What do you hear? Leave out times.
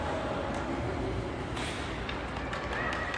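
Live ice hockey play heard from the stands of a large, mostly empty rink: indistinct shouting voices come and go, broken by scattered sharp knocks of sticks and puck against the ice and boards.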